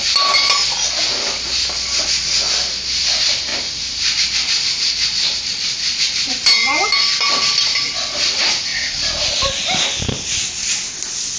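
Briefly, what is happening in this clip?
Small stainless steel pots, bowls and a spoon clinking and clattering as they are handled and knocked together.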